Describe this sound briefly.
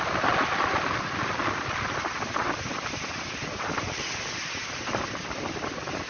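Strong gusting wind buffeting the microphone over the wash of waves breaking and churning in rough sea.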